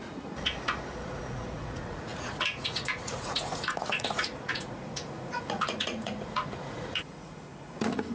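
Batter being stirred in a stainless steel bowl, a metal utensil clinking and knocking against the bowl in a quick irregular run.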